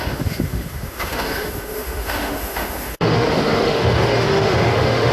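Steam locomotive 01 1075, a German class 01.10, rolling slowly, with a run of irregular clanks and ticks from its running gear and wheels over a low rumble. About two and a half seconds in this cuts off sharply and a steady indoor hall din with a low hum takes over.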